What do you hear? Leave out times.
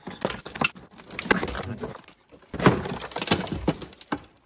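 2008 Chevy Equinox's plastic rear wheel-well liner being flexed and pulled away from the body, with its caked dirt scraping loose: a run of crackling scrapes and sharp clicks.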